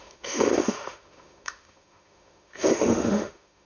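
Close-miked eating of a fried, mozzarella-filled piece of Spam: two breathy, noisy bursts about two seconds apart, over quiet chewing.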